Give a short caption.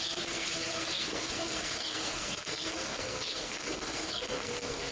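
Electric bicycle motor whining steadily as it rides.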